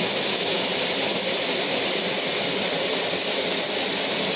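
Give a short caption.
Waterfall pouring over a rock ledge into a plunge pool.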